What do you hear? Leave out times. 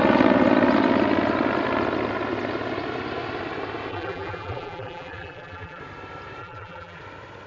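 Mi-24P attack helicopter flying past.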